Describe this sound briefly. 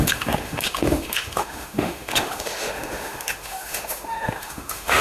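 Chewing and mouth sounds of people eating rice mixed with chicken spinach curry by hand: irregular wet smacks and short clicks.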